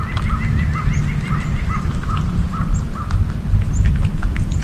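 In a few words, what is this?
bird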